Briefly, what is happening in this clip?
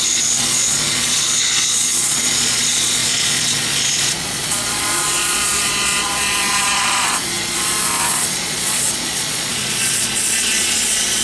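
Small handheld rotary tool running with a pink abrasive drum bit, grinding against a diecast model car's body. The motor runs steadily while the scratchy grinding gets louder and softer several times as the bit is pressed on and eased off.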